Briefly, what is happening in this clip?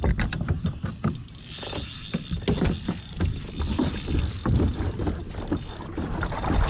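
A fishing reel being cranked in bursts while a redfish is fought from a plastic kayak, with knocks and clatter against the hull.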